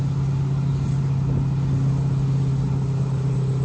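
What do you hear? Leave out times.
Straight-piped LML Duramax diesel pickup with a Stealth 64 mm turbo and its muffler removed, driving at a steady speed, heard from inside the cab: a loud, steady low drone with a faint high whine above it.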